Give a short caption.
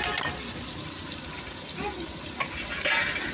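Metal spatula stirring kachnar buds into chicken masala frying in an aluminium karahi. A steady sizzle runs under repeated scrapes of the spatula against the pan.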